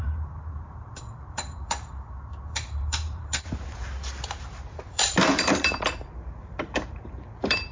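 Metal clinks and knocks of a ratchet and cap-type oil filter wrench being handled on a new oil filter. Scattered single knocks, with a louder cluster of rattling clanks a little past halfway.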